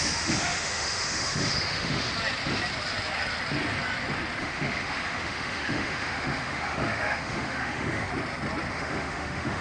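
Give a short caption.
Diesel engines of a float lorry and a fire engine running as they pass slowly close by, a steady low rumble, with spectators chatting.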